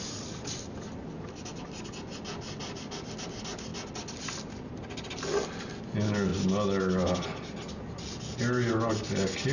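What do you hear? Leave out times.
Grayscale felt-tip marker scrubbing back and forth across drawing paper, a steady run of short scratchy strokes filling in a shaded area, with a few sharp ticks.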